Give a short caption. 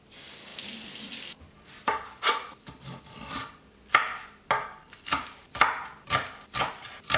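Chef's knife chopping on a wooden cutting board, one cut at a time through onion and meat.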